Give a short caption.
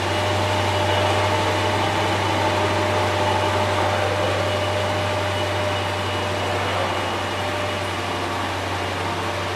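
Bentley Mulsanne Speed's 6.75-litre twin-turbo V8 idling steadily just after a push-button start, with a deep, even hum at the exhaust.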